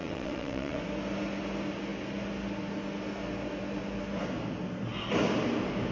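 Hydraulic two-post car lift lowering a car: a steady hum, then a short, louder rush of noise about five seconds in.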